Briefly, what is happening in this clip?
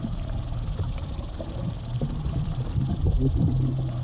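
Underwater sound picked up by a GoPro in its waterproof housing as it is moved through the water on a pole: a muffled low rumble with frequent knocks and thumps, and short low hums that come and go.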